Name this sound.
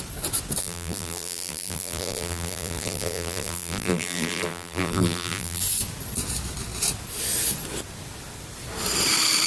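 bandsaw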